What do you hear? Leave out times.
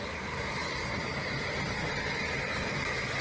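SR Merchant Navy Class 35006, a three-cylinder 4-6-2 steam locomotive, running past close by.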